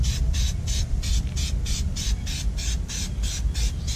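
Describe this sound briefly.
Aerosol spray can.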